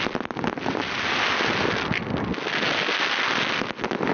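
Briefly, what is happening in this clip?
Fireworks display: many sharp bangs in quick succession.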